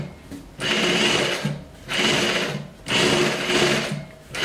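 Juki DDL-8700 industrial lockstitch sewing machine with a gathering foot stitching sheer lace, running in spurts of about a second with brief pauses between as it gathers the fabric.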